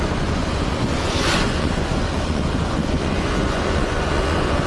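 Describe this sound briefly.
A road vehicle on the move: steady engine, tyre and wind noise, the engine note drifting up and down a little now and then.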